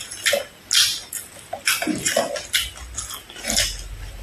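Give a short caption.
Close-miked chewing of stir-fried fish and rice: irregular wet mouth clicks and smacks, a few of them sharp and loud.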